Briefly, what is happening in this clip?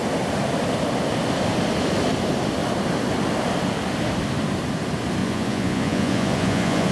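Small sea waves breaking and washing up a sandy beach.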